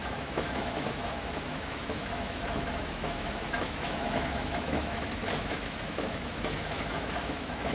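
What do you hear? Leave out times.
Heavy rain falling steadily.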